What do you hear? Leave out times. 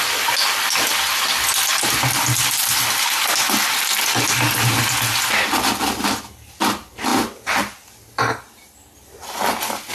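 Hot oil sizzling and crackling around tuna patés deep-frying in a pan.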